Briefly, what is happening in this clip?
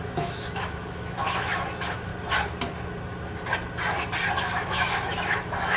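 Red silicone spatula stirring shredded cheese, milk and eggs in a stainless steel pot.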